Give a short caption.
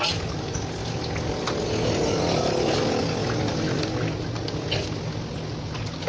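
Fried instant noodles being scooped and dropped into foam takeaway boxes.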